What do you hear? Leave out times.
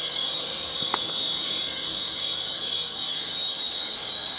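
Toy remote-control helicopter's small electric rotor motors running with a steady high-pitched whine.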